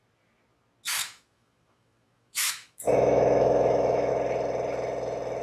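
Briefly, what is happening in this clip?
Airbrush spraying paint in about two dozen short hissing spurts, in quick groups with pauses between.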